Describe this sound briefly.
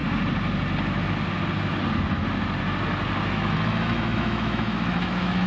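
Diesel engine of a snow-clearing backhoe loader running steadily under load, with a held low hum.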